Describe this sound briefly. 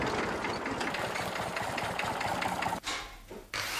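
Workshop tool work at a bench.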